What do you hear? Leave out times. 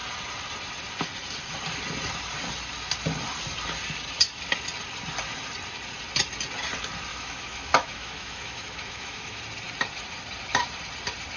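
Turkey necks sizzling as they sear in a metal pot, with a steady hiss.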